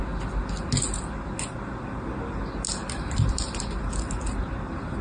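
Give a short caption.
Utility knife blade cutting into a dry, crumbly block of pressed soap chunks: quiet, irregular crisp crunches and crackles as pieces break away, with a few dull low bumps.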